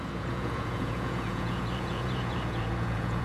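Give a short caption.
Kubota M6040SU tractor's diesel engine running steadily under load while pulling a rotary tiller through a flooded rice paddy, with mud and water churning.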